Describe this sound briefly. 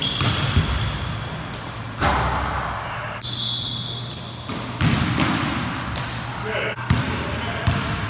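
Pickup basketball on a hardwood gym floor: the ball bouncing and thudding off the floor, with sneakers squeaking sharply as players cut. Players' voices and a steady low hum fill the echoing gym.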